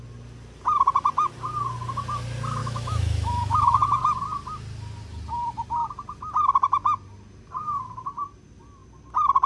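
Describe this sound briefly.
Zebra dove (perkutut) cooing.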